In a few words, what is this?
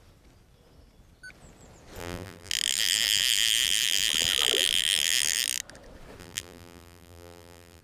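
fishing reel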